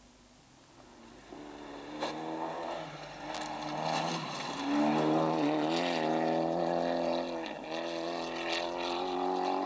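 Mitsubishi Lancer Evolution rally car on a gravel stage, its engine note growing from faint to loud as it approaches and passes about halfway through, revving hard and dipping briefly at gear changes, with a few sharp cracks.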